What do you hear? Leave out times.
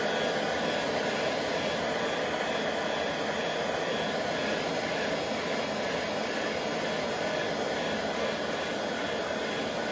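Heat gun running steadily, blowing hot air onto freshly airbrushed paint to help it settle.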